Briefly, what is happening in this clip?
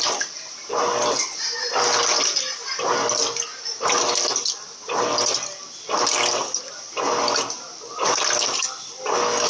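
Top-loading washing machine (13 kg Turbo LT13B) agitating during a rinse at medium water level.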